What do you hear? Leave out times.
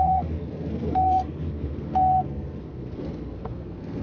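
Cab noise of a Maxus e-Deliver 7 electric van driving over cobblestones at about 35 km/h: steady tyre rumble with many small rattles, which the driver puts down to poorly fitted panels in the rear cargo box.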